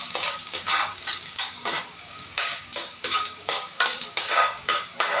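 Chopped garlic sizzling in hot oil in a frying pan while a spatula stirs it, scraping the pan bottom about three times a second.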